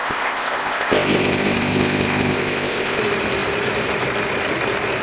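The big game-show prize wheel spinning, its flipper clattering rapidly over the pegs, under studio audience applause and cheering.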